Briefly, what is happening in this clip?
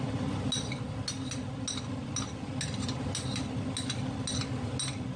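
A spoon clinking against a small ceramic bowl and an enamel pot as sauce is scraped into the pot.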